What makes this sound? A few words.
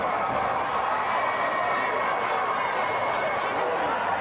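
crowd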